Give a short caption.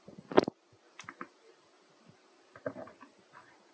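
A few sharp clicks and snaps with light rustling between them, from monkeys moving among leafy branches.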